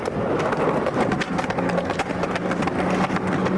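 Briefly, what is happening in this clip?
Skateboard wheels rolling on pavement with a steady rumble, broken by sharp clacks of the board's tail popping and landing.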